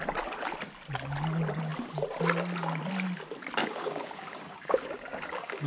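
Double-bladed kayak paddle dipping into calm water in uneven strokes, with splashes and water dripping and trickling off the blades. A faint low hum runs from about a second in for two seconds.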